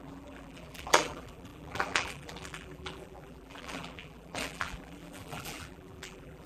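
Irregular footsteps crunching and scraping over debris, a scatter of sharp cracks and knocks with the loudest about a second in.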